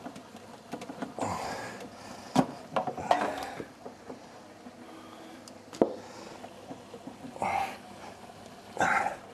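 Handling noises of a 16 mm hose being fed and routed inside an aquarium cabinet: scattered rustles and a few sharp clicks and knocks, three of them standing out.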